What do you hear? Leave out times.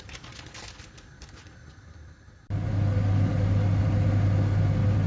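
Cooking at a stainless steel stockpot on a gas hob.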